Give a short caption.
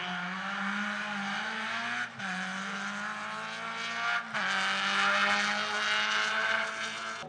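Rally car engine revving hard.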